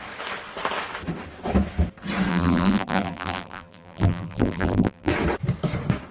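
Cardboard shipping boxes being handled and broken down: flaps bending and scraping, cardboard rustling, and irregular knocks as the boxes are moved and set down.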